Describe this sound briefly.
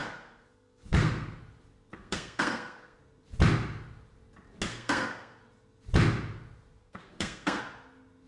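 The cocked pelvic drop section of a chiropractic drop table giving way under a hand thrust on the sacroiliac joint.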